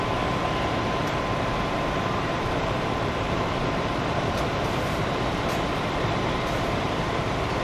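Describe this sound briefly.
Fire truck's diesel engine running steadily.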